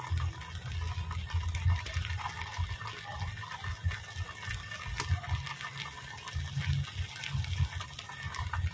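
Wok over a wood fire heating a sealed foil packet of fish in sauce: a steady rushing hiss with scattered faint crackles and a wavering low rumble.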